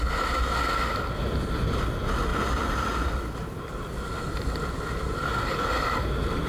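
A snowboard running over snow, a continuous scraping hiss that swells and eases every few seconds.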